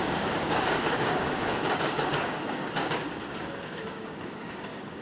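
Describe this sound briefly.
Subway train running on another track, its wheels clattering over the rail joints.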